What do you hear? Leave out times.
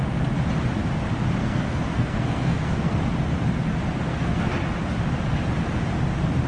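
Steady roar of glass-factory furnaces and ventilation blowers, with a low hum under a broad rushing noise.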